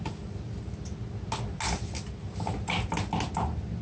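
A scatter of light, irregular clicks and taps, most of them bunched together in the middle of the stretch.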